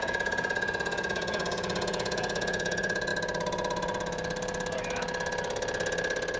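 A Rottler F69A CNC machine surfacing a cylinder head deck with its 14-inch CBN cutter head: a steady machine whine made of several held tones with a fast, even pulsing, unchanged throughout.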